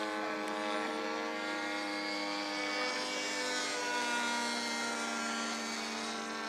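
Radio-controlled ASM Cessna model airplane's motor and propeller droning steadily in flight, the pitch dropping about three and a half seconds in.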